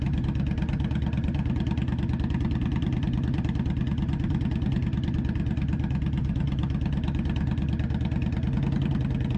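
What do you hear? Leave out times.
Indian Scout Bobber's V-twin engine through a Freedom Performance slip-on exhaust, ridden at a steady pace with a deep, throaty note.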